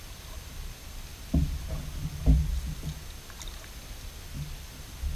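Canoe paddling: a paddle dipping and pulling through shallow water, quiet overall, with a few dull low knocks, the loudest about one and two seconds in.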